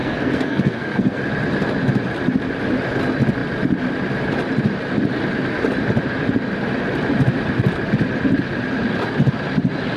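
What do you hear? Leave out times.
Ride-on miniature railway locomotive running along the track: the wheels rumble over the rails with frequent irregular clicks, under a steady high whine.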